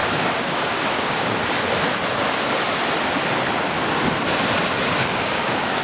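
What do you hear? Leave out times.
Small ocean waves breaking and washing up a sandy shore: a continuous rush of surf with gentle swells and easings.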